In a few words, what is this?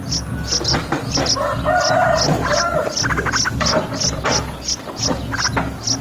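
chicken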